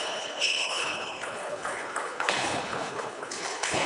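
Table tennis ball clicking off rackets and table during a rally, with sharp knocks from the hall's other tables and two short high squeaks in the first second and a half. A murmur of voices runs underneath.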